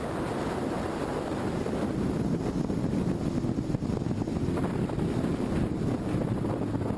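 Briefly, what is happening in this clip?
Wind rushing over a helmet-mounted camera at road speed, with a Honda VFR750's V4 engine running underneath.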